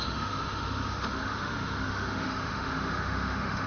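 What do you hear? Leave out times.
Vintage tractor engine running steadily while ploughing.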